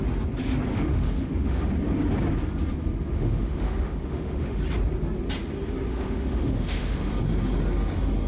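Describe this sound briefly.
Vintage Lisbon tram running along street rails, heard from inside the wooden car: a steady low rumble with body rattle and a few sharp clanks.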